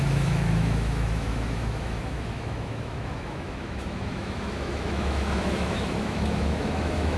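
Motor-vehicle engines running, a steady low rumble that swells a little in the second half.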